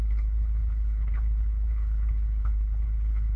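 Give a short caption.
Motorboat running at a steady cruising speed: a constant low rumble of engine and hull moving through the water.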